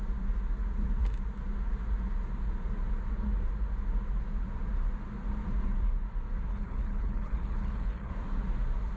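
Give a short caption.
Steady low rumble of a car on the move, its road and engine noise heard from inside the cabin.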